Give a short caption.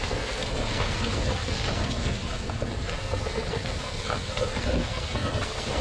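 Wind buffeting a GoPro's microphone on a cyclocross bike being raced over rough ground, with a steady run of clicks and knocks from the bike.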